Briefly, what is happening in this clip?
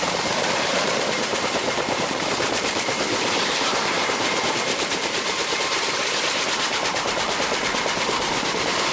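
Kaman K-1200 K-MAX helicopter's intermeshing twin rotors in flight, a rapid, dense blade chop at steady power, with a thin steady high whine over it.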